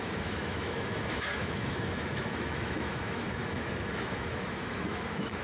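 Passenger train running at speed, heard from aboard the coach: a steady rumble and rush of wheels on the track, with one sharp clack a little under one and a half seconds in.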